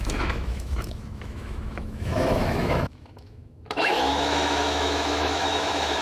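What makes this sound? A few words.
hammer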